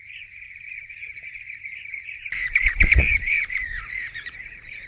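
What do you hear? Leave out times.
Many birds chirping at once in a dense, continuous chatter.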